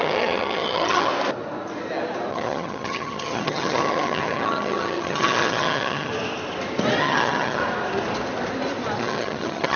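Badminton doubles play on an indoor court: sharp racket strikes on the shuttlecock and thuds of feet on the court, with players' voices near the start and again louder near the end.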